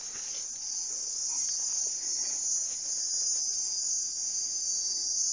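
Dense, steady chorus of insects, high-pitched and unbroken.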